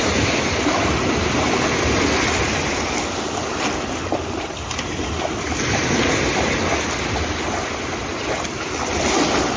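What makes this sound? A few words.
ocean waves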